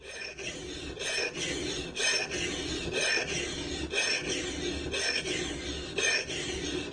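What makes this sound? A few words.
file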